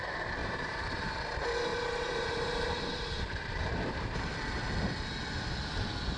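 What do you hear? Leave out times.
Wind rushing over the microphone while riding a KTM Freeride E-XC electric enduro bike.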